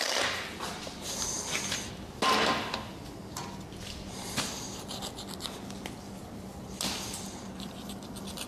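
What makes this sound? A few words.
reciprocating saw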